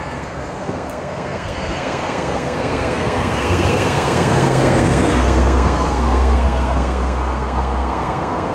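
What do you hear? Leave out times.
A motor vehicle passing on the road below.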